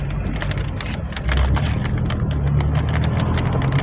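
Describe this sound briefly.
Car driving, heard from inside the cabin: a steady engine hum and road rumble whose pitch rises and falls several times as the car speeds up and slows.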